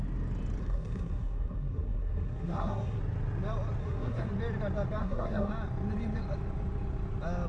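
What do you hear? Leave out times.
Steady engine and road rumble inside a moving car's cabin.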